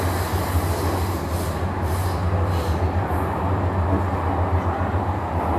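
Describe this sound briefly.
Steady low rumble of an MTR M-train subway car running on the track, heard from inside the passenger cabin.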